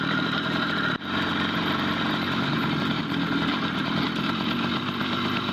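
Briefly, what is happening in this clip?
The nearly new 1 hp two-stroke D4 engine of a 1958 LVZ V-902 motorized bicycle running under way as it is ridden, a steady buzzing whose pitch drifts a little with speed.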